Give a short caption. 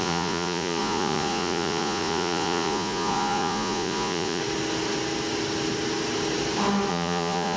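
CNC milling machine's end mill cutting a pocket under flood coolant on a traditional racetrack toolpath: a steady cutting whine made of several held tones over a hiss.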